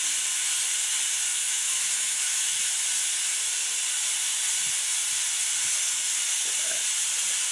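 A loud, steady hiss with no break, heavier in the upper range, with faint murmurs underneath.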